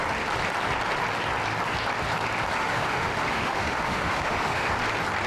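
Audience applauding steadily throughout.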